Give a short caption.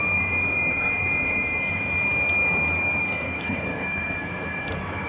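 GT6N low-floor tram running along the street, heard from inside the car: a steady rumble of the ride with a high, steady whine held over it, and a few light clicks and rattles.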